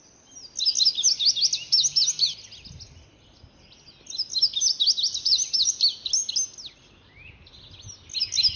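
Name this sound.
bird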